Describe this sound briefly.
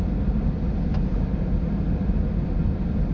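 Parked car's engine idling, a steady low rumble heard from inside the cabin.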